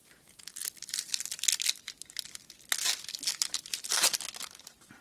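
Foil wrapper of a Bowman Chrome baseball-card pack crinkling and tearing as it is pulled open by hand, in several crackly bursts.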